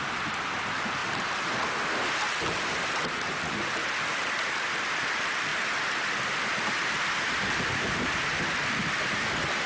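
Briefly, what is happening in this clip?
Hailstorm.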